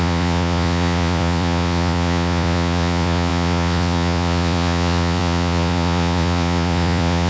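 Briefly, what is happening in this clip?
Air-cooled 36 hp Volkswagen flat-four engine running steadily at a high idle set near the red line, driving its belt-driven alternator under a heavy electrical load of over a kilowatt.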